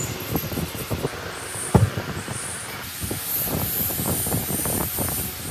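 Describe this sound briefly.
A metal scraper scraping rust and caked dirt off a rusty three-phase electric motor housing in quick, rasping strokes.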